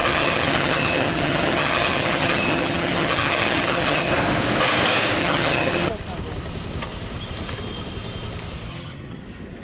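Automatic water pouch packing machines running with a repeating mechanical clatter, one cycle about every second and a half. About six seconds in the sound drops away suddenly, leaving a quieter background.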